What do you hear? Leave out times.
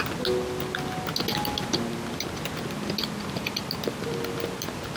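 Computer keyboard typing: faint keystroke clicks in quick, uneven runs with short pauses between them.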